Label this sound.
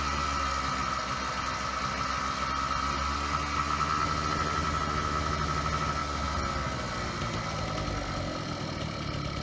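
scooter engine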